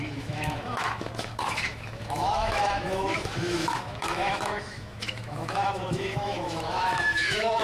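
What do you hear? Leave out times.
Pickleball paddles striking a hard plastic pickleball during a rally: a series of sharp pops at uneven intervals.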